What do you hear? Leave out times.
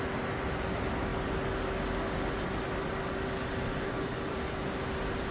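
Emergency vehicles' engines running, a steady drone with a constant hum.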